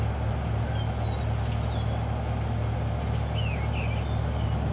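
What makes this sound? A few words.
songbirds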